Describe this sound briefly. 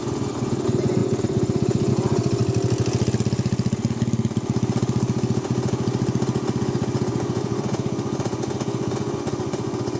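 Small motorcycle engine running.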